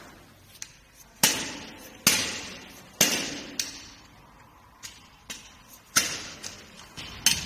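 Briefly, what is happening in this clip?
A star nut being driven into an e-bike fork's steerer tube with a star-nut setting tool, heard as repeated sharp knocks.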